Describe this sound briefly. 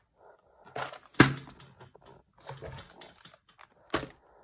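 Thin clear plastic bags crinkling and rustling as small resin charms are tipped out and sorted into a clear plastic compartment organiser, with light clicks and clatter of charms on plastic.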